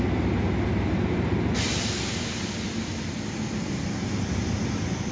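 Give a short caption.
Diesel-electric locomotive idling with a steady low engine drone.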